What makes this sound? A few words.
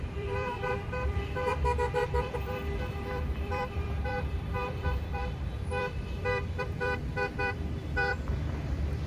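car horn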